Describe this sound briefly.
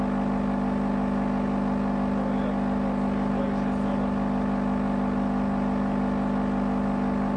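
Ural TT 10 car subwoofer driven with a steady sine test tone at about 1,260 W, more than double its rated 500 W, producing a loud, unchanging low note with a buzz of many overtones.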